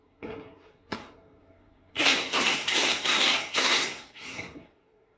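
Cordless impact driver run in a few short pulses for about two seconds, with another brief burst just after, while removing bolts from a UTV's front end; a couple of light knocks of metal parts come before it.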